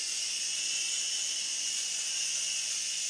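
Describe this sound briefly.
Small iRemoco remote-control toy helicopter's electric motors and rotor blades running in flight.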